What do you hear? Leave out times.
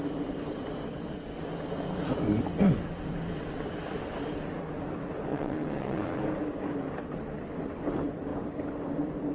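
Mountain bike being ridden along a dirt trail: a steady rolling drone from the tyres and bike.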